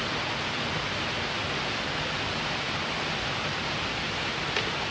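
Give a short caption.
Waterfall: water pouring over rocks in a steady, even rush.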